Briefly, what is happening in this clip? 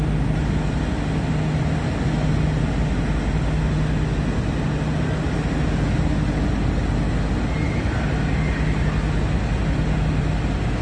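Fire apparatus engines and pumps running with a steady, pitched drone.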